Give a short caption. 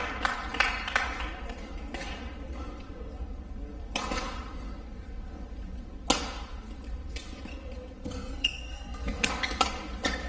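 Badminton play in a large hall.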